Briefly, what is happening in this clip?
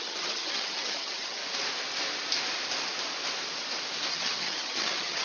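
Heavy rain pouring down in a steady hiss.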